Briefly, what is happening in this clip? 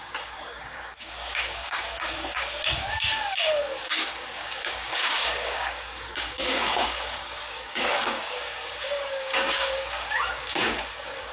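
A metal spoon and a wooden spatula stirring and tossing sauced palabok noodles in a metal pan, with irregular clinks and scrapes of the utensils against the pan.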